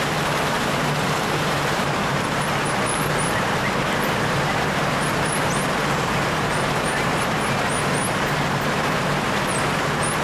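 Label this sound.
ambient noise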